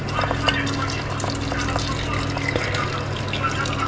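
Water pouring in a thin steady stream from an electric kettle into the metal strainer of a glass teapot, onto loose tea leaves.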